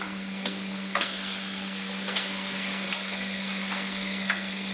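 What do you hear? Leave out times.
A Filotec CNC scoring machine for printed circuit boards running an automatic load-and-score cycle.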